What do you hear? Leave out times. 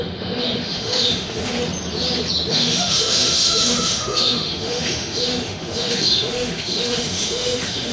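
Brastemp BWK12 top-loading washing machine agitating a load in water during its wash stage: the agitator turns back and forth, giving a rhythmic swishing and sloshing of water over a steady low hum.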